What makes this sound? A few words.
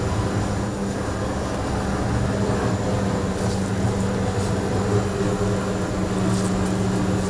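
machine hum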